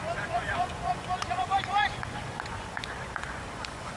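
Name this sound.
voices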